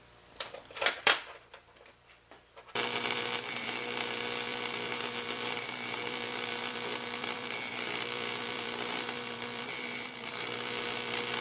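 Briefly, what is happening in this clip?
A few light clicks and knocks.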